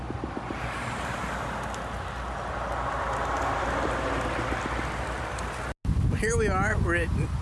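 Steady road and engine noise of a moving vehicle, slowly growing louder, which cuts off abruptly about five and a half seconds in; a voice then starts talking.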